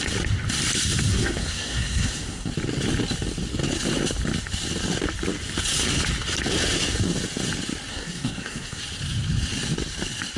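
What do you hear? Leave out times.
Skis sliding and scraping over snow on a descent, the hiss swelling in surges with the turns, over a low rumble of wind on the microphone.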